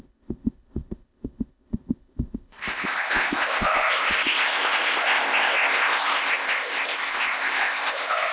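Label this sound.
thumps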